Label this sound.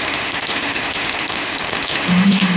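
card wrapper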